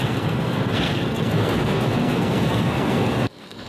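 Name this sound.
noise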